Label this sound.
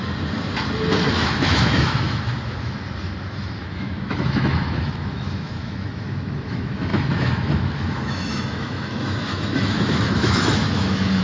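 freight train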